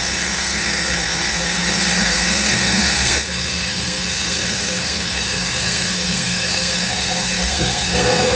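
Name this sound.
model train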